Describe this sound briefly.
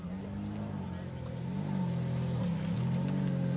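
Sports car engines revving and accelerating in several short clips cut together, starting with a Nissan GT-R pulling away.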